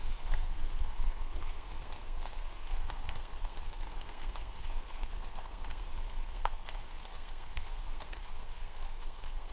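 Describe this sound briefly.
Water drops falling on dry leaf litter, light rain or fog drip from the trees: many small scattered ticks over a steady hiss.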